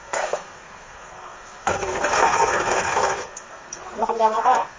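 Metal kitchen utensils clattering: a steel ladle is handled and set down on a plate beside the stove. There is a short rattle about half a second in, a louder clattering stretch of about a second and a half from about one and a half seconds in, and a sharp click near the end.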